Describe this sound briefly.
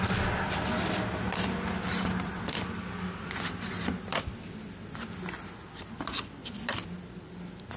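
Cardboard G.I. Joe file cards being handled and shuffled by hand: irregular flicks and clicks.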